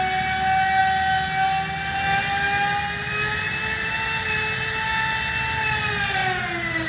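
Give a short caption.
Handheld trim router running with a steady high whine.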